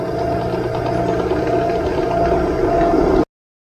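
Drill press running an end mill that is cutting a pocket in an aluminium workpiece clamped on a cross slide table: a steady machine hum with a faint whine. It cuts off suddenly about three and a half seconds in.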